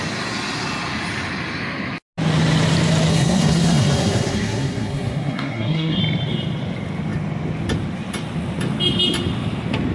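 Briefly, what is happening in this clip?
Roadside street traffic: a steady wash of passing vehicles with a few short horn toots, and voices in the background.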